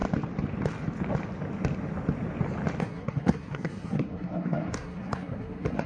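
Aerial fireworks display: shells bursting in quick succession, a dense, continuous run of booms and sharp cracks several times a second over a low rumble.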